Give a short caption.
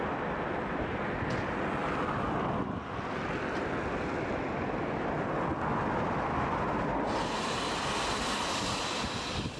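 2TE116 twin-section diesel locomotive, its diesel engines running loud and steady close by.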